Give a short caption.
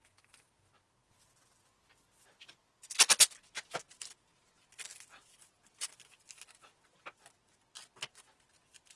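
Blue painter's tape being handled, pulled and pressed around a wooden base: scattered small crinkles and clicks.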